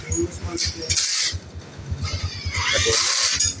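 Yamaha Mio J scooter's single-cylinder engine, running on a carburettor in place of its fuel injection, idling with an even rapid pulse of about ten beats a second. Two short hisses sound over it.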